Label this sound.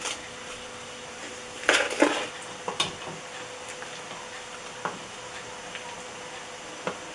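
spoon and pot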